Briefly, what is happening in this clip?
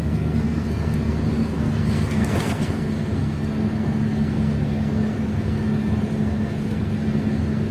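Bus engine and road noise heard from inside the moving bus, a steady low drone.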